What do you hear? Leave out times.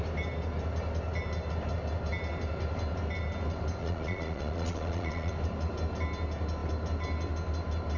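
Two EMD GP40-2 diesel locomotives, turbocharged 16-cylinder 645 engines, rumbling steadily as they move slowly through a grade crossing.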